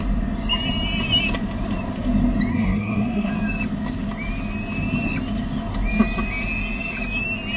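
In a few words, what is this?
falcon chick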